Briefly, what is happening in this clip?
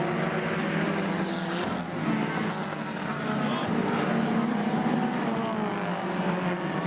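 A pack of stock cars racing together, several engines running hard at once, their pitch rising and falling as they pass and go through the turns.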